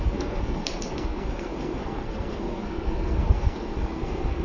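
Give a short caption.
Sheet of paper being folded and creased by hand, with scattered soft crinkles and clicks, over a steady background hum.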